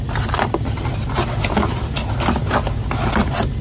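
Unboxing handling noise: hands moving accessories and cardboard in a molded-pulp packing tray, giving a few sharp clicks and knocks with light rustling. The loudest knocks come about half a second in and near three and a half seconds.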